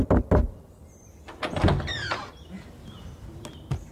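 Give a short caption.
Knuckles knocking on a wooden door: a quick run of about five raps, followed a little later by a short creak as the door is opened.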